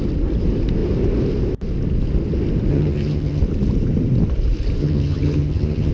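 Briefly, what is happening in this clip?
Strong wind rumbling on the microphone, with waves washing around a pedal-driven kayak under way.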